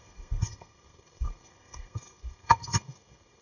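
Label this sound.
craft items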